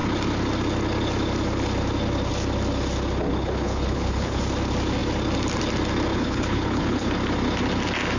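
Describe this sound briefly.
Engine of a heavy wheeled machine with large lugged tyres running steadily at a low, even speed, with no clear crunch standing out.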